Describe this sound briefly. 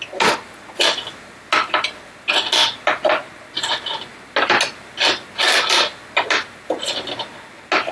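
Small pegs clicking against a plastic nine-hole pegboard and its dish as they are picked up, pushed into the holes and pulled out again one at a time.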